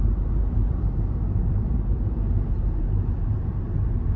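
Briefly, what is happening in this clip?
Steady low rumble of a car driving along a city road, the road and engine noise heard from inside the cabin.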